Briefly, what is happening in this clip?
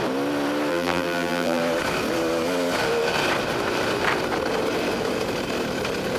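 KTM XC-W two-stroke enduro motorcycle engine running under load, heard from the rider's helmet camera, its pitch rising and falling several times as the throttle is worked and gears change.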